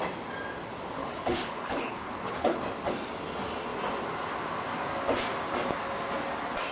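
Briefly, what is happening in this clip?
JR West 105 series three-car electric train rolling into a station platform, its wheels clacking irregularly over rail joints and points.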